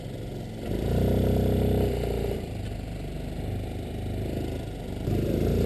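Off-road buggy engine running while driving, heard from on board. It swells louder for about a second, starting half a second in, and again near the end.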